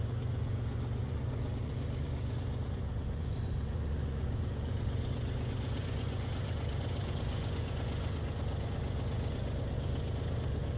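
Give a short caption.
BNSF diesel locomotives' engines running steadily as the units work slowly forward at the head of an oil train, a deep steady drone.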